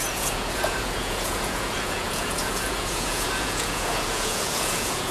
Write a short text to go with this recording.
This recording is one of a series of recording, mapping the changing soundscape around St Denis (Recorded with the on-board microphones of a Tascam DR-40).